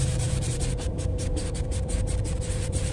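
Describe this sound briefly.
Paintbrush scrubbing oil paint onto sketchbook paper in runs of short strokes, with pauses between, over a steady low hum.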